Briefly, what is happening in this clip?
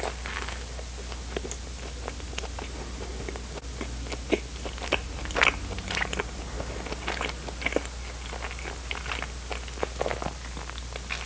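Close-miked chewing and biting of soft bread rolls: irregular wet mouth clicks and smacks, over a steady low hum.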